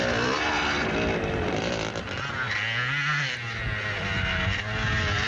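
Motocross dirt bikes racing past, their engines revving, the pitch climbing and falling repeatedly as the riders work the throttle, with more than one engine heard at once.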